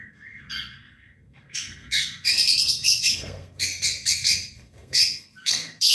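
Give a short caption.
Peach-faced lovebirds calling: a few scattered high-pitched chirps.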